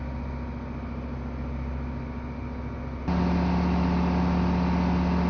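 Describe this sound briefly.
Pipistrel Virus SW light aircraft's Rotax 912 four-cylinder engine and propeller running steadily in cruise flight, heard from inside the cockpit.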